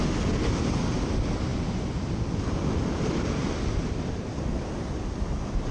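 Small waves breaking and washing up a sandy beach in a steady hiss of surf, with wind rumbling on the microphone.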